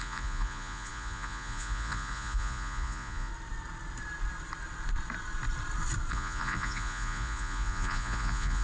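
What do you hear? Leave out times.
Fire engine running with a steady whine while a 200-foot minuteman hose load is pulled from its hose bed.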